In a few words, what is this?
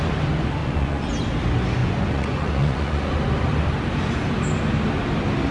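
traffic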